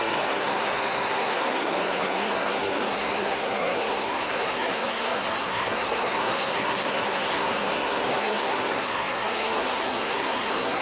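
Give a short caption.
Cars driving slowly through deep floodwater on a freeway: a steady rush of water and tyre wash under the hum of engines that slowly rise in pitch.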